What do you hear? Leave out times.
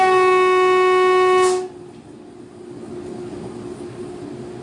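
Steady running noise of an electric train heard from inside its driver's cab, with a faint steady whine.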